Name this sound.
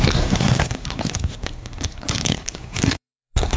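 plastic bag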